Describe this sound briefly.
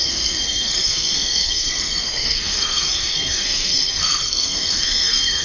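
Night chorus of crickets chirping in rapid, evenly repeating pulses over a steady high-pitched trill.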